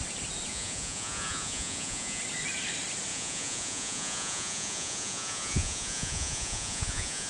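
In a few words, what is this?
crow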